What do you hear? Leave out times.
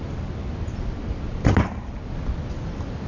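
Arrows shot from a 45-pound recurve bow hitting a cardboard box packed tight with plastic bags at close range.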